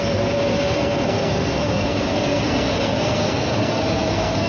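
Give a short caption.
Jet airliner's turbofan engines running at taxi power: a steady roar with a wavering whine on top.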